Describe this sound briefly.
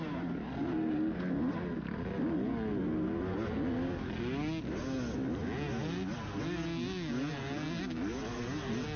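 Dirt bike engine under constant throttle changes, its pitch rising and falling as it revs up and down, with occasional sharp knocks.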